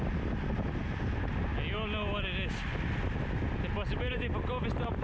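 Wind buffeting the microphone of a camera carried by a cyclist riding a road bike at speed: a steady, loud rumble, with snatches of voices coming through about one and a half seconds in and again near the end.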